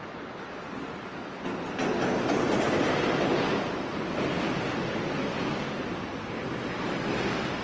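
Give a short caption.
Road traffic noise in slow, queued traffic.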